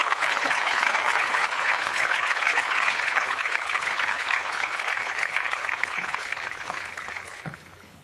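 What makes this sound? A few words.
crowd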